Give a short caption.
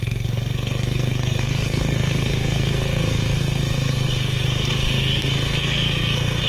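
Motorcycle engine running while riding.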